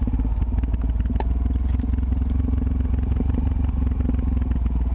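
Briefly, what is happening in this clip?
Suzuki DR-Z400S's single-cylinder four-stroke engine running under way along a dirt trail, heard from a helmet-mounted camera.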